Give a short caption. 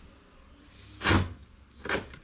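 Clicks and knocks of a tractor starter motor's parts being handled and fitted together.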